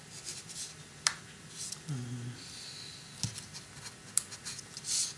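Fingers prying and scraping at the plastic parts of a Nexus One phone, with a few small sharp clicks and a brief rasping rub near the end. A short low hum of a voice comes about two seconds in.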